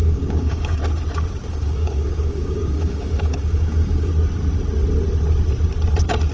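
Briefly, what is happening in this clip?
Little owl shifting about in the wood-shaving bedding of a nest box.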